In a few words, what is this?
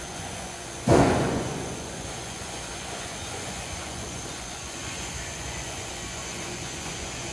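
ambient noise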